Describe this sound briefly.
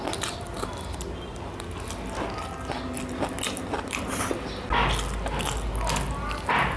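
Close-miked eating sounds of chicken leg curry and rice eaten by hand: bites into the drumstick and chewing, heard as a string of short smacks and clicks.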